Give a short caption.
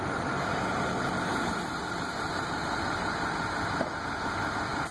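International semi-truck limousine's diesel engine idling steadily.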